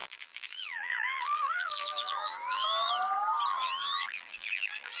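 Make Noise Morphagene tape and microsound Eurorack module playing back manipulated sound: several overlapping tones gliding up and down in pitch, some sweeping slowly and others in quick short chirps, with a brief dip about four and a half seconds in.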